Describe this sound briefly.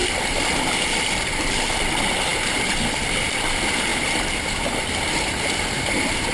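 Fast river water rushing and splashing around an inflatable whitewater raft, a steady wash of noise.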